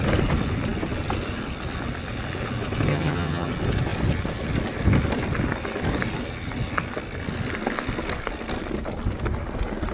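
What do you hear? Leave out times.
Mountain bike rolling along a dirt trail, with tyre and drivetrain rumble and short rattling knocks over bumps, and wind buffeting the microphone.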